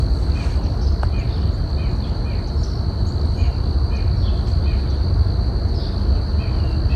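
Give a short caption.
An insect chorus trills as one steady high tone under a low background rumble.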